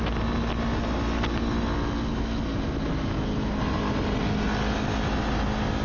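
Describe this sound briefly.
Honda CB500F's parallel-twin engine running under way, its revs rising and falling through the bends, with wind noise on the microphone.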